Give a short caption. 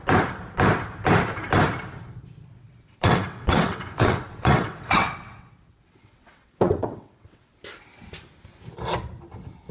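Hammer blows tapping a Nuffield tractor's front wheel hub home onto its stub axle over the new hub seal.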